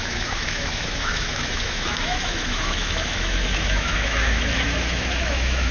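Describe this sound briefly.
Steady, even hiss of outdoor background noise, with no distinct events.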